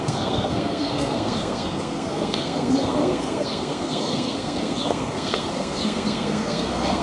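Small birds chirping: many short, high chirps repeating throughout, over a steady low background rumble.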